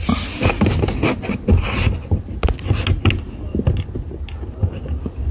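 Irregular clicks, taps and light knocks of hands handling a car's plastic dashboard and instrument cluster housing around its screw brackets.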